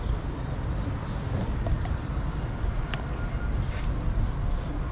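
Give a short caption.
City street ambience: a steady low rumble of traffic, with a few sharp clicks and short high squeaks over it.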